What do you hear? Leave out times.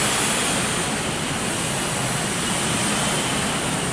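Miniature jet turbine of an RC model jet running at reduced throttle, throttled back on the approach to landing: a steady rushing hiss with a faint high whine above it that drifts slowly in pitch.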